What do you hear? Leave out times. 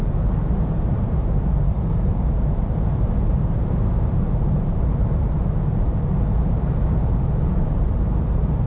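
Scania P410 truck cruising at a steady speed, heard from inside the cab: a constant low engine drone mixed with road and tyre noise.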